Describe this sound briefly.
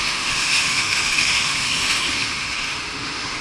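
Fountain jet splashing into a reflecting pool: a steady hissing splash of water that swells a little now and then.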